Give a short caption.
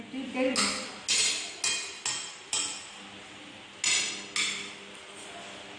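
Metal forks clinking and scraping against ceramic plates of noodles: about ten sharp clinks, each with a short ring, in an irregular run.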